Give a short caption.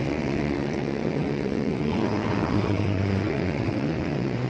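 Heavy road traffic.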